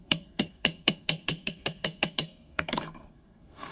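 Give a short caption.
Small hammer tapping rivets to fix an oversize lining onto a drum-brake shoe, the shoe resting on an upturned engine valve used as an anvil.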